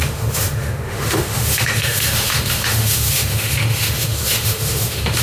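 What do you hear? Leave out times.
A sheet of paper being folded and creased by hand on a wooden table: scattered crinkling and rustling over a steady low background hum.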